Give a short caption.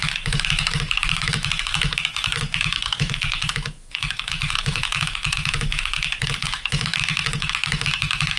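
Fast continuous typing on a CannonKeys Cerberus aluminum mechanical keyboard with KeyBay W1 Black Diamond switches, an FR4 plate and PBT keycaps. The sound is clacky and somewhat hollow, with no case or plate foam inside.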